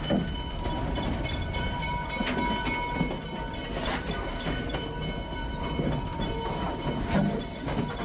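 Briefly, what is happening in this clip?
Pennsylvania Railroad #643, an 0-6-0 steam locomotive, rolling along the track, heard close to its wheels and running gear: a steady rumble of wheels on rail with frequent clicks and clanks.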